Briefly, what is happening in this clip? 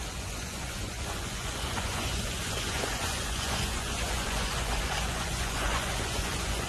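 Steady rushing noise of skiing downhill: skis sliding over groomed snow.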